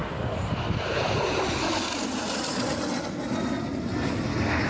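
Aero L-39 Albatros jet trainer passing overhead in a display flight: a steady rushing jet engine noise that swells about a second in.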